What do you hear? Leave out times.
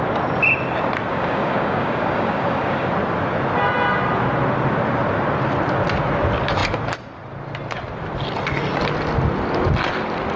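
Steady outdoor background noise of city traffic around a roller hockey rink.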